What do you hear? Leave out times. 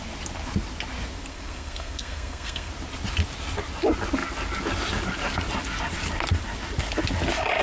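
A litter of young puppies playing and mouthing each other: small squeaks and whimpers over scuffling on the blanket.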